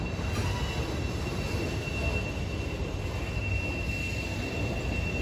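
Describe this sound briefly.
Freight train of autorack cars rolling past: a steady rumble of steel wheels on rail.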